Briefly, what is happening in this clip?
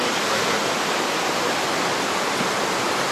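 Pacific surf breaking and washing on the shore.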